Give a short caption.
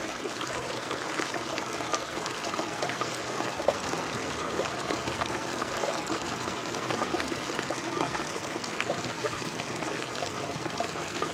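Shallow stream trickling and splashing steadily over stones and down a small rocky step.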